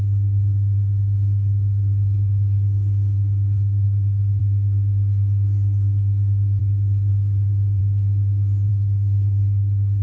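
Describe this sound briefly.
Steady low electrical hum from the running induction-heater rig driving the coil around the steel pipe.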